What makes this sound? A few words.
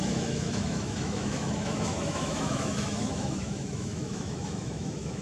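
traffic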